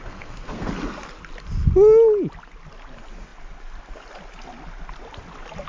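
Shallow river water rushing steadily around wading legs. About one and a half seconds in, a brief voice call that rises and then falls in pitch stands out above the water.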